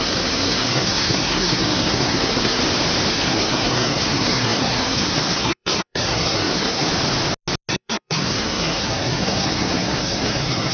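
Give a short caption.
Hurricane-force wind and driving rain make a loud, steady hiss. The sound cuts out to silence for an instant about a dozen times.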